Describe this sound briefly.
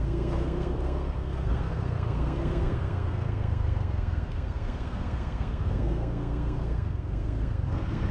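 Steady low rumble of a motorbike riding through street traffic, with other vehicles and scooters passing.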